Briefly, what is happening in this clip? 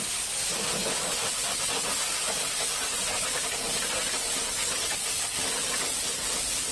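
Pressure washer jet hissing steadily as high-pressure water blasts against a truck's tyre and wheel rim.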